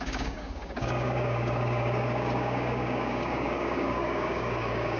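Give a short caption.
A recorded engine sound running steadily at idle, with a constant low drone.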